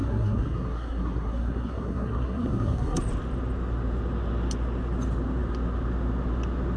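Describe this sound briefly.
Steady road and engine noise of a car driving at highway speed, heard from inside the cabin as a low rumble.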